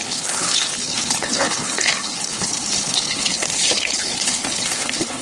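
Climbing perch fish pieces frying in hot oil in a wok, with a steady crackling sizzle. A few sharp clicks come from the metal spatula turning the fish.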